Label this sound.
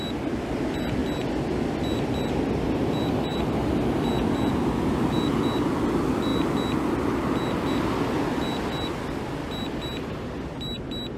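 remote controller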